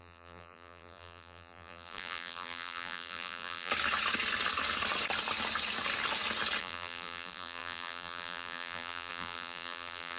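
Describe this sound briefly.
Breaded ham and cheese rolls deep-frying in hot oil in a frying pan.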